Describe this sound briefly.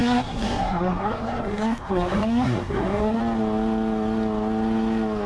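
Turbocharged 13B rotary engine of a Mazda RX-7 FC3S revving through a drift run, heard from inside the cabin, with tyres squealing.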